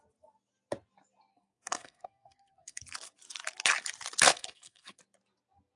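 Foil trading-card pack being torn open, the wrapper crackling and crinkling in a run of bursts for about three seconds, after a single click about a second in.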